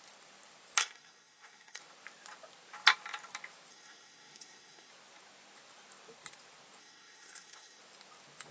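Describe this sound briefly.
Scattered small clicks, taps and light clinks as a Seymour Duncan SH-13 Dimebucker humbucker pickup is handled and taken apart by hand: its plastic cover, metal parts and pole screws knocking together.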